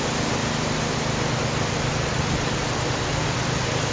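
Steady low hum of a running motor under an even hiss.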